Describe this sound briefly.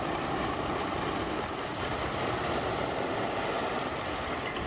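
Train of a Custom Coasters International wooden roller coaster running along its wooden track, a steady rumble.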